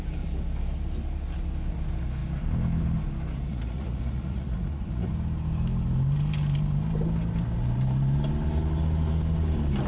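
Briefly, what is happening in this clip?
Jeep engine running at low revs as it crawls over rough ground, heard loud and close through the hood, its pitch rising and falling with the throttle. Several sharp knocks and clatters break in.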